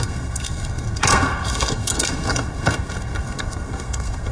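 A ratchet and 9/16-inch socket loosening an ATV engine's oil drain plug: faint scattered clicks and taps, with one sharper clack about a second in.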